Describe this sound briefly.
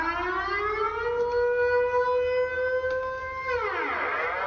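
Air-raid siren wailing over and over: each time its pitch climbs, holds.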